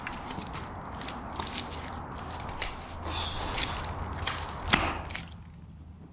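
Footsteps scuffing and crunching over a muddy, stony cave floor, with small clicks of grit and stones, and a louder knock about two and a half seconds in and another about five seconds in.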